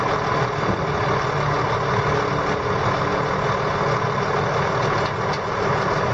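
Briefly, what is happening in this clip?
Cummins 8.3 L straight-six diesel of a dump truck running steadily, driving the hydraulic hoist as the dump bed is raised.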